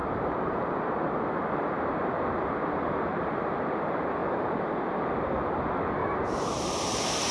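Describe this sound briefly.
Steady rush of surf and shallow water washing around a paddleboard.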